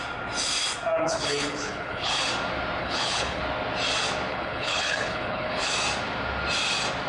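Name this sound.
breathing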